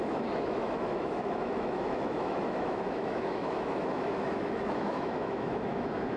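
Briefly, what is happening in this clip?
Vintage R33/R36 subway train accelerating.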